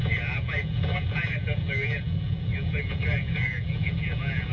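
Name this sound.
two-way radio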